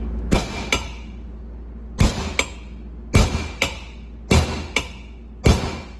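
Hammer tapping a new pump bushing into an E4OD/4R100 transmission pump body, driving it in nice and easy to keep it straight. Ten sharp metallic strikes fall in pairs, about one pair a second, each with a brief ring.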